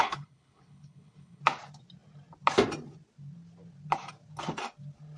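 Kitchen knife chopping pickled pork skin on a plastic cutting board: about half a dozen sharp knife strikes against the board at irregular intervals.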